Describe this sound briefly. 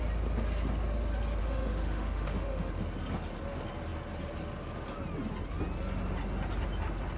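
Caterpillar D6C crawler dozer working under load: the diesel engine runs with a deep rumble while the steel tracks clank and squeal as the blade pushes rock.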